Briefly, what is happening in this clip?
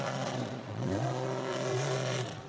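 A Chevy mega truck's engine is revved hard again and again as it drives through mud, its pitch climbing and falling with each burst of throttle.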